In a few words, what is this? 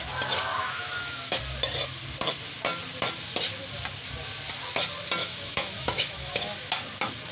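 wok stir-frying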